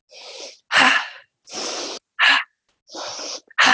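A person doing fast, forceful yoga pranayama breathing: a softer breath followed by a sharp, louder one, three times in quick rhythm, a little over a second per pair.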